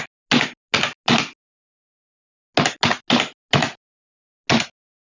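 Keyboard keystrokes typing in uneven runs: four quick clicks, a pause, four more, a single one, then three together near the end.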